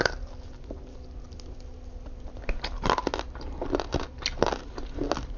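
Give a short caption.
Close-miked eating sounds of a person biting and chewing food: a steady run of crunches and mouth clicks, with several louder crunching bites spread through.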